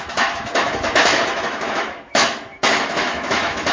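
Fast, steady drumming on a wooden box drum, the beat for a Samoan fire knife dance. About two seconds in the beat stops for a moment, is broken by a single loud strike, and then picks up again.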